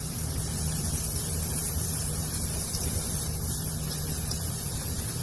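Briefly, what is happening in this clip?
CryoIQ PRO cryo pen with a D3 tip spraying its cryogen onto a skin papilloma.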